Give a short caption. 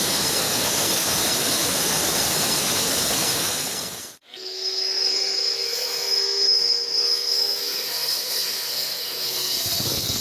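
Slab cutting machine's blade cutting through a concrete slab, a loud steady grinding hiss.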